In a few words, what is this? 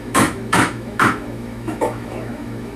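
dog claws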